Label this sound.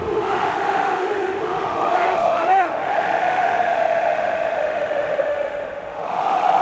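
crowd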